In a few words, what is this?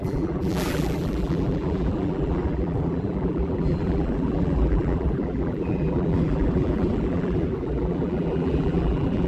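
subway train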